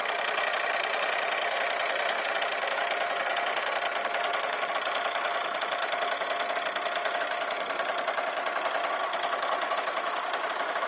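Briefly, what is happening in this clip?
Yamaha Vino 50cc two-stroke scooter engine idling steadily.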